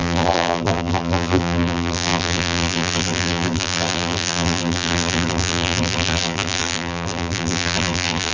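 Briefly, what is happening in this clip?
Paper wrapper crinkling and rustling in repeated handfuls as a fried chicken sandwich is unwrapped and handled, over a steady low hum.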